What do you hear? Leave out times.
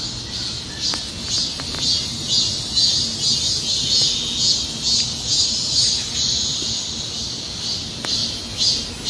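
Insects calling in the trees: a steady, very high-pitched buzz with runs of rapid, evenly repeated chirps, over a low rumble.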